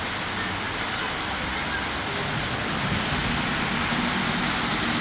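Steady outdoor rushing hiss with no distinct events, and faint distant voices.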